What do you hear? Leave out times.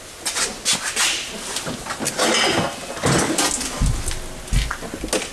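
Scattered clanks and knocks of metal parts.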